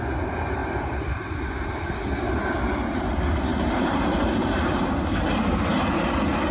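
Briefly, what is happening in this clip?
Boeing 737 jet airliner on final approach with landing gear down, its engine noise growing steadily louder as it draws nearer.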